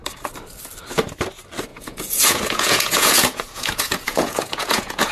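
Cardboard backing card of a toy blister pack being torn and peeled away from its plastic blister by hand, with the plastic crinkling. Irregular rustling and tearing, loudest for about a second around two and a half seconds in.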